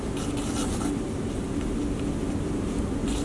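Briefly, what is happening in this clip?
Mechanical pencil lead scratching on sketchbook paper as characters are sketched, faint and in short irregular bursts of strokes.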